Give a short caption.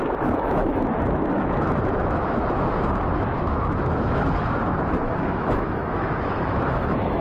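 Ocean water and wind rushing over the camera's microphone while surfing: a loud, even roar.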